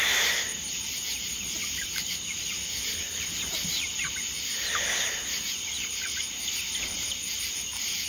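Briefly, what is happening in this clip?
Steady high trill of crickets.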